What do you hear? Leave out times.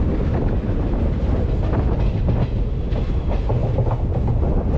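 17646 Repalle–Secunderabad Express passenger train running along the track: a steady rumble of the coaches, with wheels clacking and knocking irregularly over rail joints.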